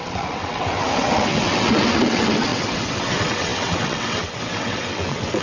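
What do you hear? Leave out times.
JR Freight EF210 electric locomotive and its container wagons passing close by.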